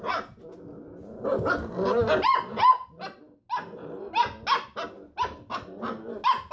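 Basset hound puppies barking and yapping at each other in short, high calls with growls mixed in while they play. The calls come thick and fast from about one and a half seconds in, then settle into about two barks a second.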